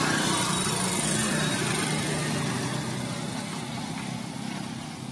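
A motor engine running steadily in the background, loudest at the start and slowly fading away.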